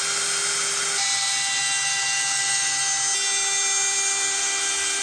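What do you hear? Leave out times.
Milling machine spindle running.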